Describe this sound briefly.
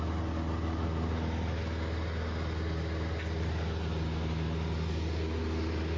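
A Cessna light aircraft's piston engine and propeller at takeoff power, heard from inside the cabin as a loud, steady drone.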